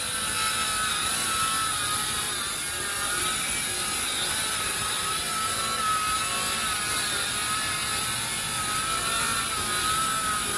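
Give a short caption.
Dongcheng DCMY-185 cordless brushless 7-inch circular saw ripping along a thick, hard, heavy hardwood board. The motor's whine wavers in pitch as the blade is loaded by the hard wood.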